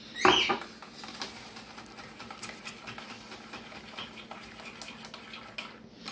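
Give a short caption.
A spoon stirring thick sauce in a small bowl, tapping and scraping against the bowl in many light ticks.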